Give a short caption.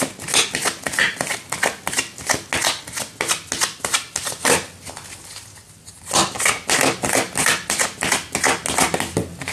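A tarot deck being shuffled by hand: fast runs of papery card slaps and clicks.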